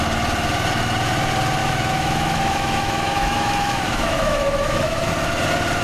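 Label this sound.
engine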